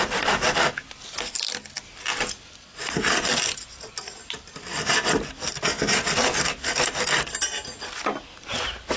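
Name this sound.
hand saw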